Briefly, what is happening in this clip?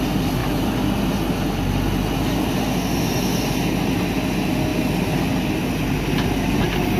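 JCB backhoe loader's diesel engine running steadily while it works the backhoe arm digging soil.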